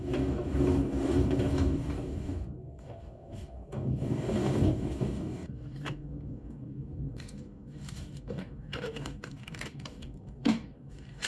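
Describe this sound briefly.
Household handling noises.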